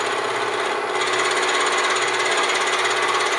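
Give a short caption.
Milling machine with a 3/4-inch roughing end mill taking a five-thousandths cut across cast iron: a steady, rattling cutting noise over the running machine.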